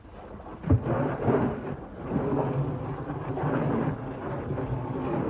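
Wild elephant giving a loud, rough roar that starts sharply about half a second in and runs on for several seconds.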